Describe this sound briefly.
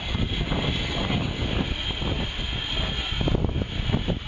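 Steam tank engine dressed as Thomas the Tank Engine moving slowly, heard as a loud, steady low rumble.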